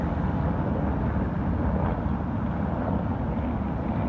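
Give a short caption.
Steady traffic noise from a busy multi-lane expressway: a continuous rush of cars and trucks passing on the road surface.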